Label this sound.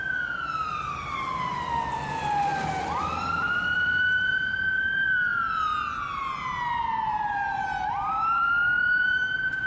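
siren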